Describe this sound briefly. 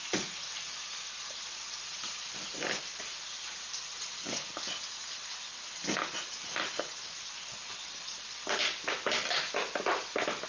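Steady sizzle of bacon, a beef-and-pork patty and onions frying in oil in a grill pan, with scattered clicks and taps.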